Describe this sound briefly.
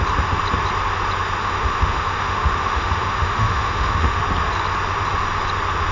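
Steady background hiss with a low hum underneath, unchanging throughout, from the recording's microphone and room noise; nothing else happens.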